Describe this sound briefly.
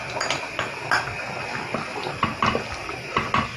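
A cooking spoon stirring green lentil stew in a stainless steel pot, with light, irregular knocks and scrapes against the pot.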